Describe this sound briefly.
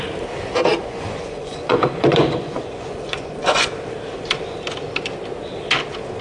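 Hands setting up a workpiece and its clamps on a benchtop CNC mill's bed: a run of irregular clicks, taps and short scrapes.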